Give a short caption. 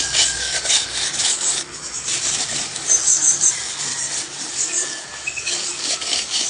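A hand-held stone scraped in quick, uneven strokes along a straight wooden arrow shaft, rasping the wood as it shapes it.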